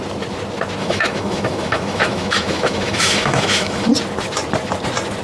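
Metal tongs clicking and tapping against a stainless steel bowl as raw chicken wings are tossed in dry cornstarch: scattered light clicks, faint.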